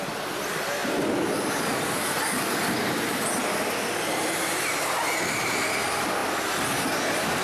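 Several 1/10-scale electric 2WD RC buggies racing on a carpet track: a steady mix of motor whine and tyre noise, with faint rising whines as cars accelerate out of corners.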